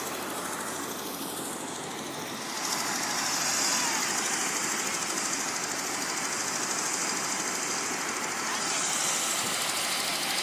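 Light turbine helicopter running on the ground with its rotor turning. It makes a steady rushing noise with a high whine, which grows louder about two and a half seconds in.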